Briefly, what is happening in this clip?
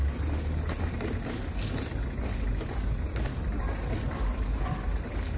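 Outdoor street ambience.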